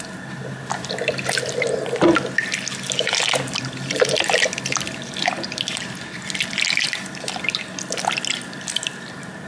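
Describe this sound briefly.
Brewed black tea poured from a glass jug through a metal mesh strainer into a glass bowl of orange slices.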